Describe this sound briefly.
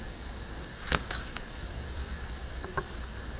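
Tarot cards being laid down on a table: four short card clicks in two quick pairs, over a steady low hum.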